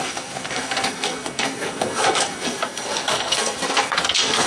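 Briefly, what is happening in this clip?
Office chair casters rolling and rattling over a hard floor, with many small clicks and knocks.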